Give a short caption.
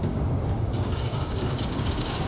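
Theme-park ride vehicle running on its rails.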